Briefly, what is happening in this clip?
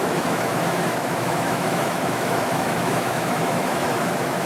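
Steady rushing hum of a subway station platform with a Midosuji Line train standing at it, its equipment and fans running.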